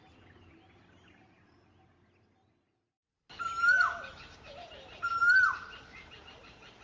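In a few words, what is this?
stonechat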